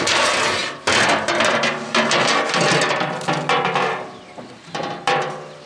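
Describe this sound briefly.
Knife slicing onions on a wooden cutting board.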